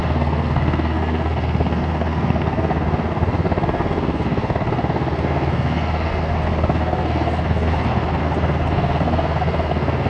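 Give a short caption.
Helicopter running, a steady drone of rotor and turbine engine that does not change.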